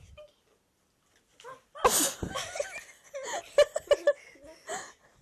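A sudden loud breathy burst about two seconds in, followed by children laughing and giggling for a few seconds.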